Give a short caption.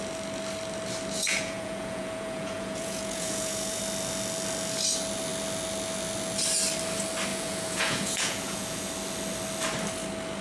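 Small hobby servo motors of a three-servo robot arm whirring in short bursts as the arm swings down, closes its gripper on a block and moves it, with a couple of sharp clicks. A steady hum runs underneath.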